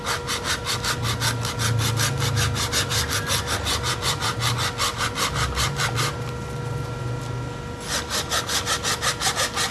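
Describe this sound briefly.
A hand-held saw blade sawing through a coconut's husk and hard shell to cut off a lid.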